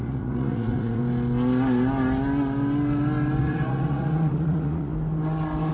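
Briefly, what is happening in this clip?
Dodge Viper's V10 engine heard from inside the car at speed on track, revving hard and dropping back again and again: pitch climbing under acceleration, falling through shifts and braking into corners.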